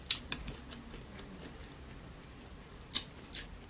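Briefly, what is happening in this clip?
Close-up eating sounds: sharp, crisp clicks and crunches of chewing and mouth noises while eating buttered shrimp.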